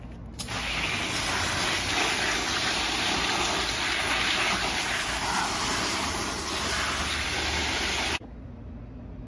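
Garden hose pistol-grip spray nozzle spraying water onto collard greens in a plastic cooler, a steady loud rush of water. It starts just under half a second in and cuts off suddenly near the end.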